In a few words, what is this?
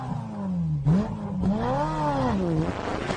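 cat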